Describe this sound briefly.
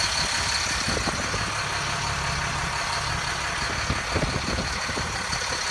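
Diesel engine of a 2006 Sterling Acterra dump truck idling with a steady low rumble.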